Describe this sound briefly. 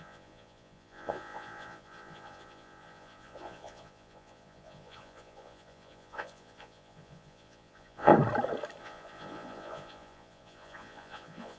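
Muffled underwater water sounds picked up through an action camera's waterproof housing.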